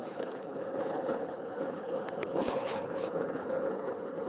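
Skateboard wheels rolling over asphalt, a steady gritty rumble, with a few light clicks partway through.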